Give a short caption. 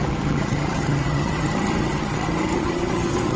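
ATV engine running steadily under way.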